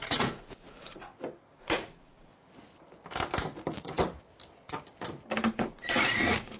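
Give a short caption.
Cordless drill running in short bursts as it backs the screws out of a pre-hung door's split jamb, with sharp clicks and knocks between the bursts.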